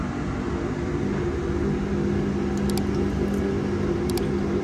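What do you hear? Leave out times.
Steady mechanical hum of commercial kitchen equipment.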